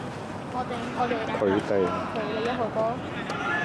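A man speaking Cantonese, with faint open-air background noise.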